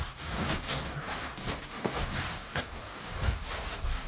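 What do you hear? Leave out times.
Paper towel rubbing and wiping across varnished wooden wall paneling in irregular strokes, with soft bumps and knocks from handling.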